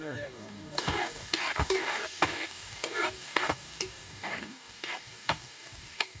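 A metal spoon stirring chopped pumpkin, carrot and scallion frying in a pot over an open wood fire. The food sizzles steadily from about half a second in, with sharp clanks of the spoon against the pot roughly every half second.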